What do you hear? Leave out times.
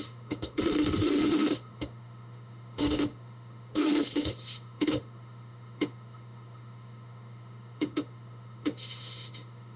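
Hard disk drive inside a Dell Dimension 4700 desktop, recorded from inside the case: sharp head-seek clicks over the computer's steady hum.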